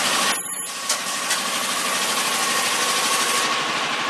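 Ultrasonic welding machine for kitchen sponges humming steadily, with one brief, very high-pitched screech about two-thirds of half a second in, lasting about a third of a second, as the welding horn fires.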